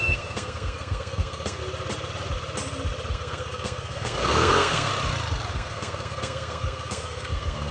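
Yamaha Aerox 155 scooter's single-cylinder four-stroke engine running on a freshly fitted iridium spark plug, idling steadily with three short throttle blips: near the start, about four seconds in and near the end.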